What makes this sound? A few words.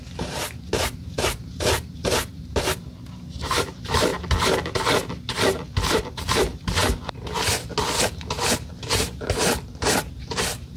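shoe brush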